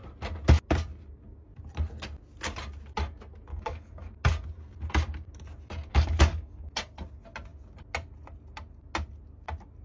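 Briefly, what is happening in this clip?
Plastic skincare bottles, jars and tubes being set down and slotted onto the shelves of a clear acrylic organizer: a steady run of irregular clicks, taps and clacks of plastic on acrylic.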